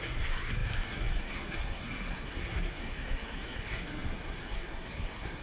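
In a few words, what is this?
water splashing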